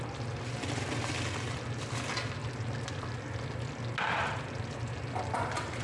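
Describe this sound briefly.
Fried chicken pieces tipped from a stainless mesh strainer into a pot of thick simmering sauce, over a steady low hum.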